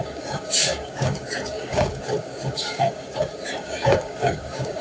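Footfalls of someone running on a treadmill, about three steps a second, mixed with the machine's mechanical rattle.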